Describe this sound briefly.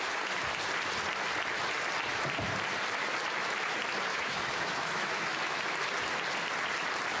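Audience applauding steadily, sustained clapping from a hall full of people.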